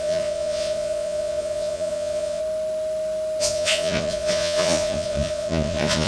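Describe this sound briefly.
Clattering, knocking and rustling as things are pulled out of and moved around a kitchen cabinet, in bursts with pauses between, over a steady tone held at one pitch throughout.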